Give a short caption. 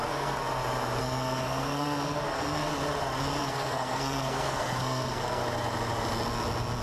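Yamaha KT100 two-stroke kart engine heard onboard at racing speed, its pitch rising and falling again and again as the kart lifts off into corners and accelerates out. Other karts' engines run close by.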